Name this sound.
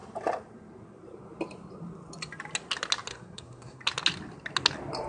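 spray paint can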